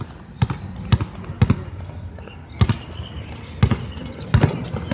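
A basketball being dribbled on a hard outdoor court: about seven sharp bounces, roughly two a second in the first two seconds, then more spread out.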